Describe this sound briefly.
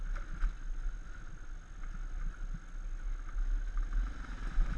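Dirt bike engine running steadily while the bike rides along a rough dirt track, with a heavy, uneven low rumble underneath and occasional small knocks.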